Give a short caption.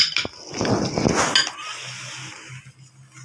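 Clinks and knocks of a glass mixing bowl and spoons being handled.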